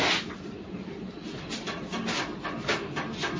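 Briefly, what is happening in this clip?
A long grass broom sweeping wet cow dung across a concrete cattle-shed floor.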